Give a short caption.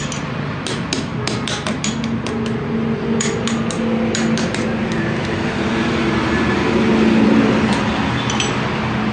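Hand tools working on a tractor engine block: rapid metallic clicking in repeated short runs.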